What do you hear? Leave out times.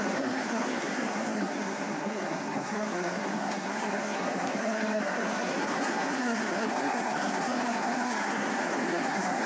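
Komatsu PC78US-6 mini excavator's diesel engine running steadily under hydraulic load as the machine digs and swings its boom in mud.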